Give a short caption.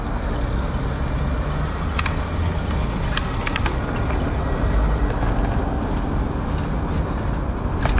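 Steady low wind and road noise from riding a bicycle through city traffic.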